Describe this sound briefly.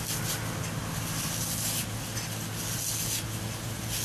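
Sun-dried field horsetail crackling and rustling as it is crumbled by hand and dropped into a stainless steel mesh tea strainer, in several short, crisp bursts.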